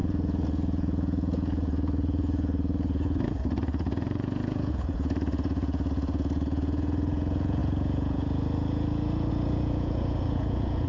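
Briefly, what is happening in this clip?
Yamaha Raptor 700R ATV's single-cylinder four-stroke engine, fitted with a full CT Racing exhaust and FCI intake, running under way as it is ridden. Its pitch rises and falls with the throttle, breaking briefly several times.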